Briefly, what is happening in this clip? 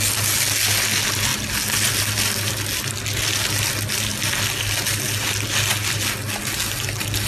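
Plastic bag of marinated meat crinkling and rustling as hands squeeze the air out and twist it closed to make it airtight.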